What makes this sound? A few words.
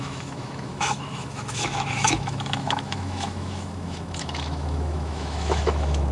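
foil wrapper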